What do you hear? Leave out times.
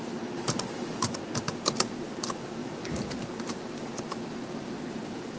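Typing on a laptop keyboard: irregular key clicks, some in quick runs, over a faint low steady hum.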